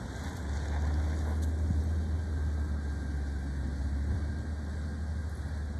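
Low, steady engine rumble of a vehicle, coming up about half a second in and holding.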